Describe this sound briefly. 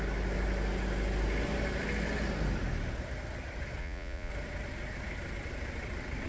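Toyota Hilux SR5 diesel engines revving and idling in turn.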